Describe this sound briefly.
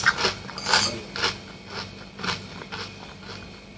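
Close-up chewing and crunching of Nesquik chocolate cereal balls soaked in milk, in short, irregular crunches between spoonfuls.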